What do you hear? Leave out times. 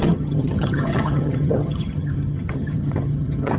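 Wooden outrigger canoe being paddled on calm water: scattered light knocks and splashes of the paddle over a low steady rumble.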